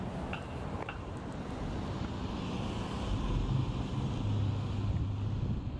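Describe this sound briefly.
City street ambience: steady traffic noise with a low, steady hum.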